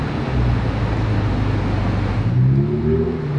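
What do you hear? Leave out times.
Ferrari supercar engine running in slow street traffic, revving up and easing off several times, with general traffic noise around it.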